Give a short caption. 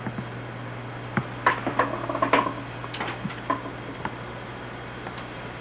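A few sharp clicks and knocks over a steady low electrical hum.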